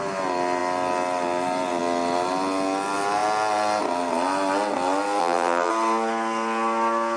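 Gasoline engine and propeller of a Hangar 9 Cap 232 80-inch RC aerobatic plane running in flight. The engine note rises and falls through the manoeuvres, dips sharply about three and a half seconds in, climbs back, then holds steady near the end.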